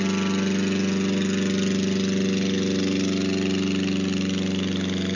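Airboat engine running steadily at an even speed.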